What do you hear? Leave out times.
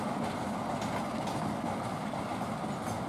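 Diesel-hauled express passenger train passing close at speed.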